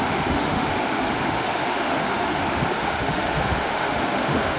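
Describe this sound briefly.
Bukhtarma, a fast mountain river, rushing and churning over a stony bed and shallow rapids in a steady, even wash of noise.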